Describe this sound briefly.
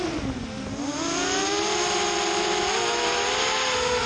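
FPV racing quadcopter's brushless motors and propellers whining, the pitch rising and falling with throttle.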